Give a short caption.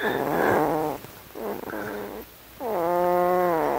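Newborn Great Pyrenees puppy vocalizing in its sleep.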